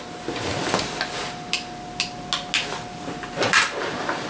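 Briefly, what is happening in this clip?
Irregular plastic clicks, knocks and rattles as the battery cover of an APC Back-UPS CS 500 is taken off and its battery and yellow battery label are handled.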